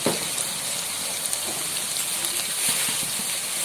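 Onion-tomato masala sizzling in oil in a wok, a steady frying hiss, with a light tap about a quarter second in.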